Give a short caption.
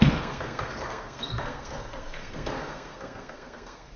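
Table tennis rally.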